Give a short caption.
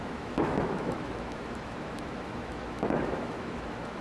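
Aerial fireworks shells bursting: an irregular string of sharp bangs and booms, each trailing off in an echo, with smaller pops between them.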